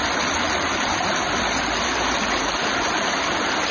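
Water of a small stream rushing steadily over stones: a faint, even wash of sound.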